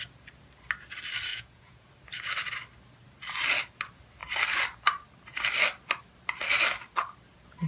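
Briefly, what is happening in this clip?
Handheld spiral slicer cutting zucchini into thick noodles.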